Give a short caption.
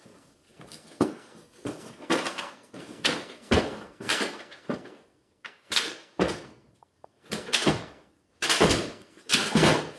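A door slammed hard.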